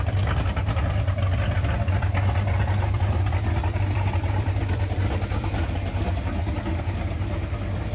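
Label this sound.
car engine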